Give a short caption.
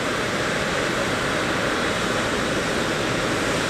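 Steady rushing noise of a Boeing 777 freighter taxiing, an even hiss with no rise or fall.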